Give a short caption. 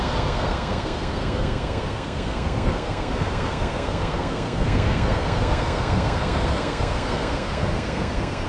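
Glacier-fed waterfall plunging onto rocks.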